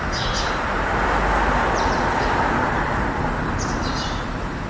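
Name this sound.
bird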